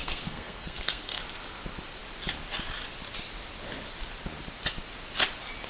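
Knife blade cutting along the packing-tape seam of a cardboard box: faint, irregular scratches and ticks.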